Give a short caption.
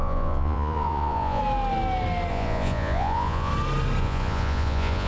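Ambulance siren wailing in slow falling and rising sweeps over a low vehicle rumble.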